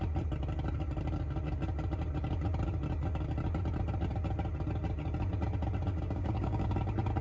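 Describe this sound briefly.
1989 Mercury Black Max 135 two-stroke V6 outboard idling right after a cold start, run on a flushing hose out of the water.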